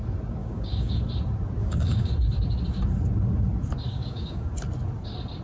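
Metal tweezers scratching and digging through loose soil in a plastic cup, in short scraping spells that come and go.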